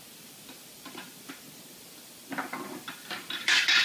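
Wooden activity cube being handled: light clicks and clacks of wooden pieces knocking together. A few faint ones come about a second in, then a quicker run, ending in two sharp, louder clacks near the end.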